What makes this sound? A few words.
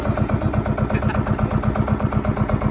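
boat engine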